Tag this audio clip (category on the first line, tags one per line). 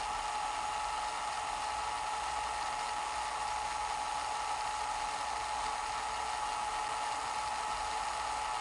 Sound effects > Other mechanisms, engines, machines
rc
motor
Blue-brand
Blue-Snowball
car